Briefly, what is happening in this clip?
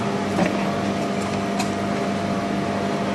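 Steady machine hum.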